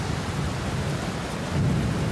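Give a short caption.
Thunderstorm: steady rain with rolling thunder.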